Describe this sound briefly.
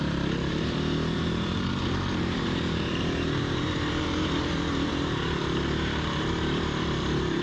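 Dirt bike engine running while being ridden along a trail, its pitch rising and falling again and again as the throttle opens and closes.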